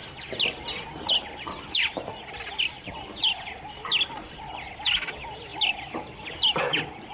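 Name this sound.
bird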